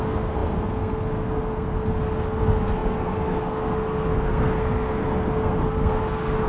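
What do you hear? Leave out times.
Car running and rolling slowly, a steady rumble of engine and tyre noise with an unchanging hum over it and a few light knocks.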